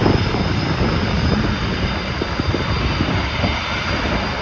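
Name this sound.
jet aircraft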